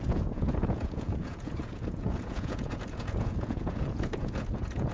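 Strong wind buffeting the microphone in gusts on a sailboat under way in 25+ knot winds, with choppy water splashing along the hull.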